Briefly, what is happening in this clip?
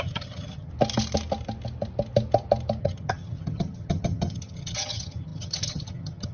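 Laundry scent-booster beads pouring from a bottle into a glass jar: a pattering of small pellets.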